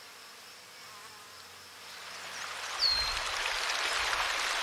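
Nature ambience: a steady high insect buzz, with a short falling chirp a little past halfway. From about halfway, rushing water of a small stream cascade swells in and becomes the loudest sound.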